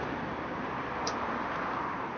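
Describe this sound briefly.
Steady outdoor background hum with distant traffic.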